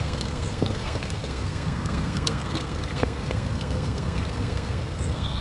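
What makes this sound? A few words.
wind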